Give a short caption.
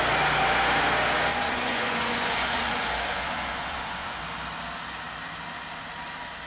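Alishan Forest Railway diesel train pulling out: the cars roll past and the red diesel locomotive's engine runs close by.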